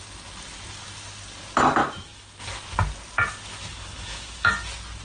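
A wooden spoon stirring freshly added shredded cabbage in a metal kadhai over a faint sizzle. It gives four sharp knocks against the pan, the loudest about one and a half seconds in.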